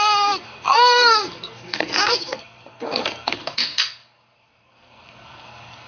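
Baby vocalizing loudly in about four high-pitched bursts whose pitch bends up and down, falling quiet about three and a half seconds in.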